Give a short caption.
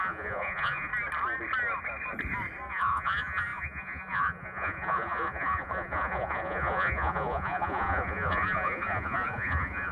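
Xiegu X6100 HF transceiver's speaker playing single-sideband voices and band noise through a narrow receive filter as the tuning knob is turned near 14.183 MHz, the voices warbling in and out of tune.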